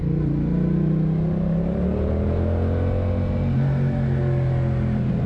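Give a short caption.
Yamaha MT naked motorcycle engine on the road, its revs rising and falling again and again through the bends.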